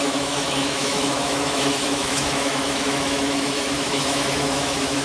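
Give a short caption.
Steady mechanical hum with a few fixed tones, over a wash of wind noise on the deck of a warship at sea.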